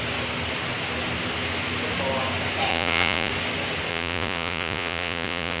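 Steady, noisy restaurant room ambience, a constant hiss with a low hum underneath, with faint background voices about halfway through.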